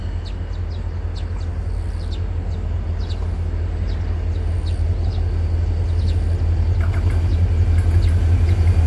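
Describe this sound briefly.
Korail diesel locomotive 7516 hauling a passenger train past at close range.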